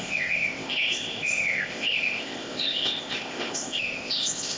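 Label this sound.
birds and insects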